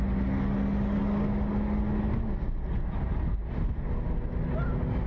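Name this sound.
car engine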